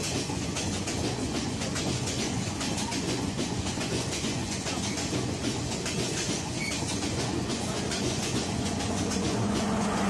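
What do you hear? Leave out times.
Sri Lanka Railways Class S14 diesel multiple unit passing on the adjacent track.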